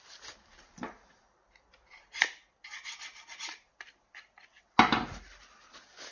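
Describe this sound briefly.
Paper towel rubbing and wiping chain oil and packed sawdust off an electric chainsaw's side cover, with scattered scrapes and small clicks.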